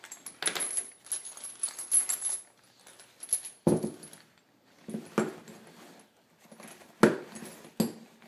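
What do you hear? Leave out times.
Handling of a Master Lock Tuff Links keyed chain lock: scattered sharp clicks and knocks from the key and lock head.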